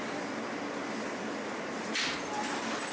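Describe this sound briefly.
New York City subway train heard from inside the car: steady running rumble and wheel noise as it slows along a tiled station wall.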